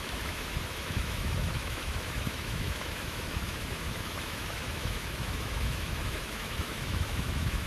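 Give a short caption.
Steady rushing of water as the tilapia pond is drained into the rice paddy.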